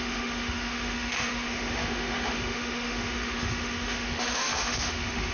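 Steady low mechanical hum, with brief rustling knocks about a second in and twice more near the end.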